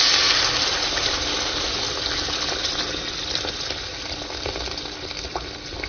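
Sizzling of vegetables frying in a hot pan, dying away steadily as boiling water is poured in over them, with scattered crackles in the second half.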